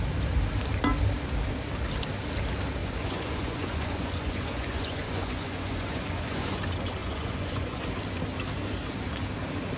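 Steady rushing of a stream. About a second in there is a single metallic clink, a spoon knocking against the metal serving platter.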